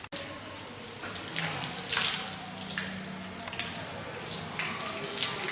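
Water running from wall taps and splashing as hands are washed under them.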